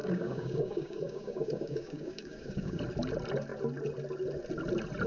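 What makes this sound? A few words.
bubbles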